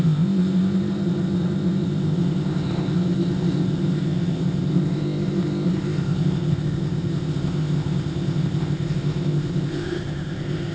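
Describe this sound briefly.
Quadcopter's electric motors and propellers buzzing steadily at close range, heard from the onboard camera. The pitch wavers and dips a few times as the craft hovers low.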